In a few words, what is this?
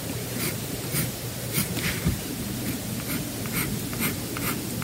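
pencil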